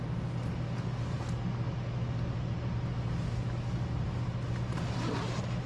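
A steady low hum throughout, with the rustle of a jacket zipper and fabric as the coat is zipped up about four and a half seconds in.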